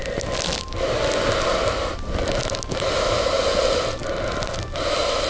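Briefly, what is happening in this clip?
Noodles being slurped from a cup.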